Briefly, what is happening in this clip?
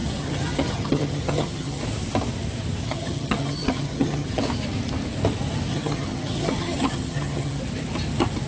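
Stir-frying in a wok.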